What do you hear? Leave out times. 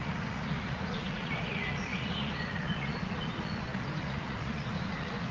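Birds chirping and calling on and off, with a couple of quick trills, over a steady low rumble.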